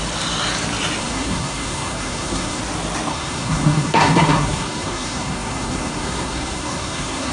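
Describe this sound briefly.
Omelette sizzling steadily in a non-stick frying pan, with occasional scrapes and knocks of a wooden spatula cutting and lifting it.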